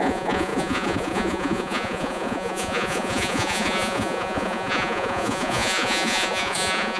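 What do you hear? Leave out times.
Kitchen knife cutting raw pork neck on a wooden chopping board, with irregular knocks and scrapes of the blade against the wood and light clinks as the knife and pieces are handled.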